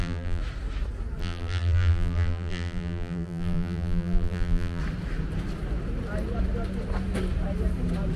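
Outdoor street ambience: people talking in the background, with footsteps crunching on a gravel path at about two steps a second.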